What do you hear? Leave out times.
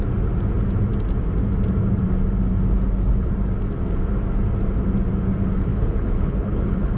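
Steady driving noise of a Daihatsu Mira e:S kei car cruising at constant speed: tyre and engine noise with a low, even drone.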